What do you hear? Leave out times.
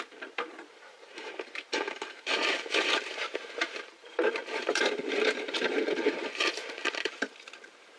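Firecrackers crackling and popping in a dense, uneven stream of sharp small cracks, in bursts that swell and fade.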